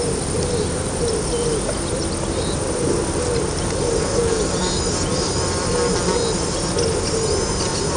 Soundscapes > Nature
la vilaine summer meadow pm3
Large Meadow in a sunny summer afternoon in a swarmy field, near the river "La vilaine". Insects as flies and orthoptera, birds are (according to Merlin): wood pigeon, turkish turtle, goldfinch, zitting cisticola, ...), a small shepp's bell and other discreet presence. Rich and lively ambiance.
afternoon, ambiance, ambience, biophonic, birds, britany, countryside, europe, field, field-recording, france, insects, meadow, nature, orthoptera, summer